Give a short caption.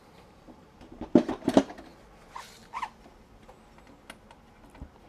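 Scattered clicks and knocks of power wheelchair parts being handled.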